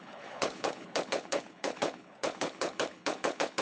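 AR-15 rifle with a flash suppressor fired in fast semi-automatic strings, about six shots a second. The firing pauses briefly just after the start and again just after two seconds in.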